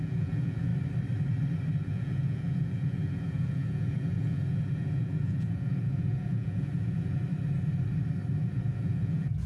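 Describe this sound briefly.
Gas burner of a keg-shell melting furnace running, a loud steady rushing rumble.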